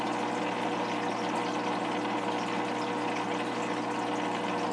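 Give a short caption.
Aquarium filter pump running with a steady hum and a wash of moving water. There is one small click late on.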